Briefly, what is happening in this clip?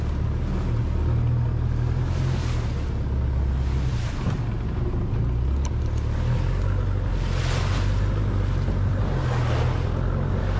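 Engine of a wooden longtail boat running steadily at cruising speed, a low continuous rumble, with water rushing past the hull and the wake, and wind on the microphone.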